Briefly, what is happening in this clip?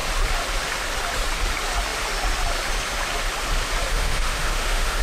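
Steady rush of a mountain stream, with a thin, steady, high insect whine above it.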